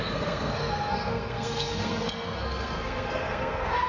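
Basketball bouncing on a hardwood gym floor amid the thud of players' running footsteps, echoing around a large gym hall.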